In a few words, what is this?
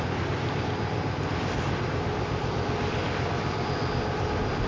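tugboat engine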